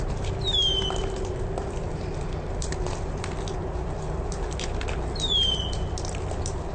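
Bonsai scissors snipping roots in small scattered clicks, over a steady low hum. A bird calls twice, about five seconds apart, each a short whistle that slides down in pitch; the calls are the loudest sounds.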